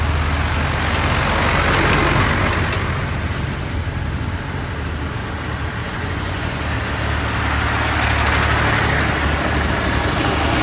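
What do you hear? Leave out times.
Vintage tractors drive past one after another with their engines running at low revs. The engine sound grows louder each time a tractor comes close and fades as it moves away.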